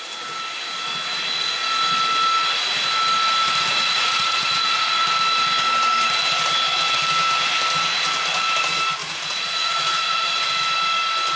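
PIKO H0-scale ICE 4 model train running past with a steady high electric whine over rolling noise on the track. It grows louder to about halfway through, then fades.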